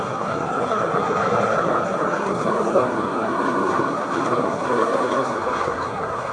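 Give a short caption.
Narrow-body jet airliner passing.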